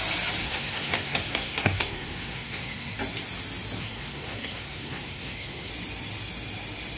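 Rice batter on an iron flower-pitha mold frying in hot oil: a burst of sizzling as the mold goes in, then a steady low sizzle. A string of light metal clicks and taps in the first two seconds as the mold and spatula knock against each other and the steel wok.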